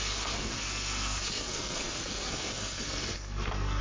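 Brake-lining CNC drilling machine giving a steady hiss while its low motor hum is off. About three and a half seconds in there is a click, and the motor hum starts up again near the end.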